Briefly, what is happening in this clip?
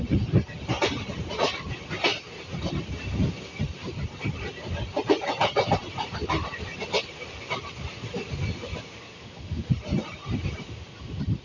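Gomti Nagar Express passenger train running on the rails, heard from an open door or window: irregular wheel thumps and clacks over rail joints with rattling.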